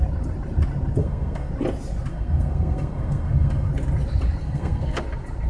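Low, steady road and engine rumble of a moving car heard from inside the cabin, with scattered light clicks and knocks at irregular moments.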